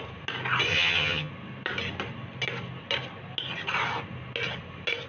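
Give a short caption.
A spatula scraping and stirring scrambled eggs across the bottom of a frying pan, in rapid irregular strokes with small knocks against the pan.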